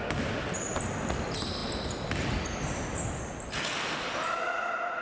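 Basketball game sounds echoing in a gym: a ball bouncing on the court floor and sneakers squeaking, over a steady hall din. A higher pitched squeak or call is heard near the end.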